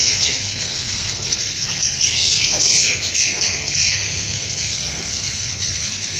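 Edible-nest swiftlets twittering in quick, high chirping bursts, loudest in the first half and thinning out after the middle.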